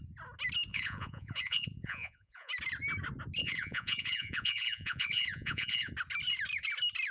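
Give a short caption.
Grey francolins (teetar) calling.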